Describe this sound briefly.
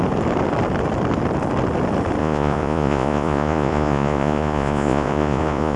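Steady rushing wind buffeting the microphone on a fast downhill ride, with no engine tone.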